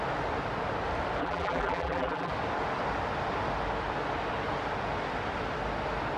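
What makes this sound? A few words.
traffic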